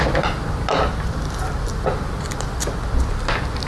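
A few scattered light knocks and clicks, the loudest about a second in, from a power cord and its plug being handled and shifted about on a tabletop.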